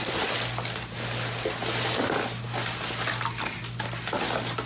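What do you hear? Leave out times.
Plastic bag and candy wrappers rustling and crinkling as hands sort through them, with a few sharper crinkles.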